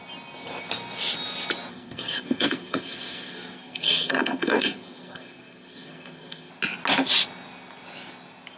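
Paper planner pages being handled and slid about on a wooden table: short rustles with a few light taps and knocks, the loudest knock about three quarters of the way through.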